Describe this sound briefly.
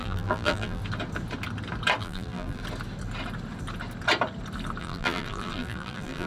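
Used engine oil pouring from the drain-plug hole into a drain pan during an oil change: a steady splashing stream, with scattered sharp clicks and knocks.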